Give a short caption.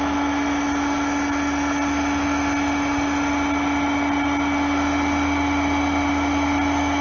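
Electric heat gun running steadily.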